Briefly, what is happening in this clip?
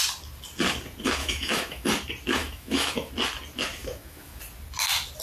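A person biting into a thin, crisp tortilla chip.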